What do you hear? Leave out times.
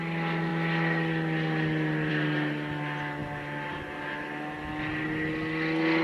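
Propeller engine of a biplane in flight: a steady drone whose pitch slides up and down as it turns.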